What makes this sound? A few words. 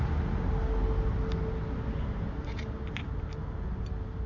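traffic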